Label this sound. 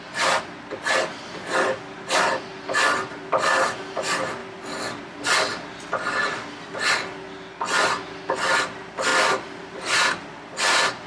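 card scraper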